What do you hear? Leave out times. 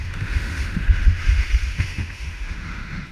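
Skis sliding over packed snow, a continuous hiss that swells and fades through the run, with wind buffeting the microphone in a low rumble.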